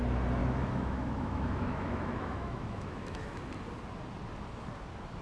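A motor vehicle passing, its low engine hum loudest about half a second in and fading away over the next couple of seconds against steady outdoor noise. A short high chirp sounds right at the end.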